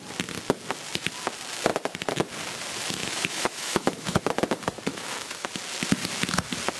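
Aerial fireworks going off in rapid succession: many sharp pops and bangs, irregularly spaced and several a second, over a continuous hiss.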